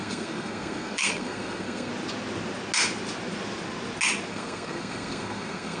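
Three sharp clicks, about a second and a half apart, over quiet room noise.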